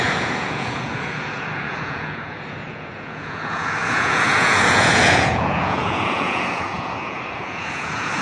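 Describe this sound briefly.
Jet airliner flying high overhead: a broad, distant roar that swells and fades several times.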